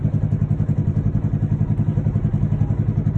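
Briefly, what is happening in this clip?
A boat's engine running steadily at an even speed, with a fast, regular chugging pulse.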